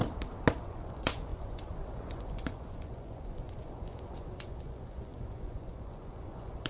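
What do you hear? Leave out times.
Wood fire crackling in a fireplace, with scattered sharp pops.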